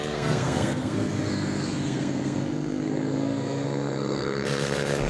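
Pit bike engines revving as the bikes ride through a bend, several engine notes overlapping and rising and falling in pitch as riders roll off and accelerate.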